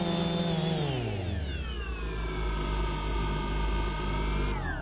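Small camera drone's electric motors and propellers whining steadily. About a second in the pitch drops as it lands, then runs lower for a few seconds before the motors spin down and stop near the end.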